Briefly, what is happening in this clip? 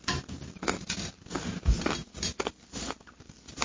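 Handling noise from a handheld phone: irregular rustles, scrapes and clicks.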